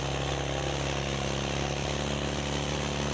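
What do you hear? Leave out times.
Farmtrac 6055 tractor's diesel engine running steadily under heavy load as it drags two harrows through sandy ground.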